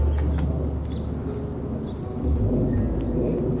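Outdoor garden ambience with a bird calling and a low rumble of wind on the microphone that eases after about two and a half seconds. A single sharp click comes near the end.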